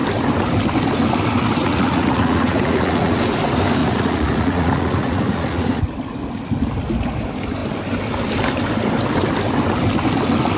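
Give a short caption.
Water running steadily along a narrow stone-lined irrigation channel, a continuous rushing and trickling. The level jumps abruptly up or down a few times.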